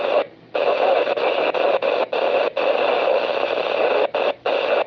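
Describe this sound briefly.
Static hiss from a ham radio transceiver's speaker, with no readable voice, cutting in and out with many short dropouts.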